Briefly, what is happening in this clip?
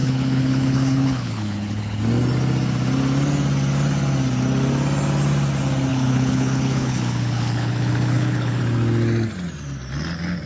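Duramax turbo-diesel V8 pickup engine idling low.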